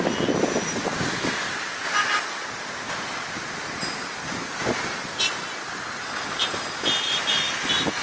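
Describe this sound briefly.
Busy road traffic going by below, a steady wash of engines and tyres, with short horn toots now and then.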